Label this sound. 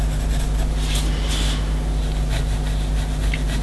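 pencil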